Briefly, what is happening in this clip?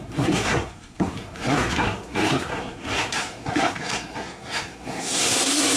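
A hand plane takes about a dozen separate shaving strokes off a wooden handle blank.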